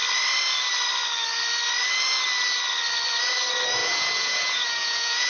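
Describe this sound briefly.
Tool post grinder on a mini-lathe, its high-speed rotary burr whining as it mills flats on a metal workpiece held in a locked chuck.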